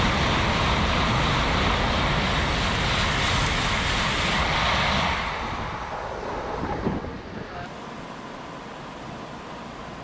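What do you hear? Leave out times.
Tokaido Shinkansen trains passing through the station at high speed.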